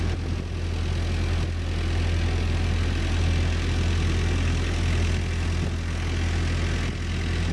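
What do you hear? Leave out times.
Small motorboat's engine running under way.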